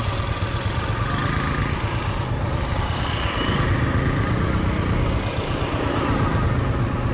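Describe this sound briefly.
Royal Enfield motorcycle engine running steadily on the move through traffic.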